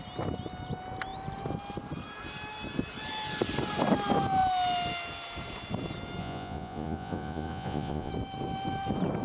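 Electric motor and pusher propeller of a Multiplex FunJet RC model jet whining steadily in flight. The whine grows louder about two and a half to three and a half seconds in and its pitch drops as the plane passes, then it settles to a steady tone again.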